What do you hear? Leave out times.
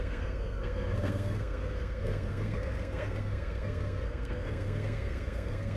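Big twin-cylinder adventure motorcycle engine running steadily as the bike rides along a dirt track: a continuous low, pulsing rumble with wind noise over it.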